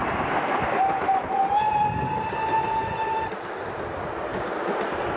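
F251 4-6-2 tank steam locomotive and its carriages rolling past close by, with a steady rumble and wheel clatter. About a second in, the locomotive's steam whistle sounds for about two and a half seconds, rising slightly in pitch.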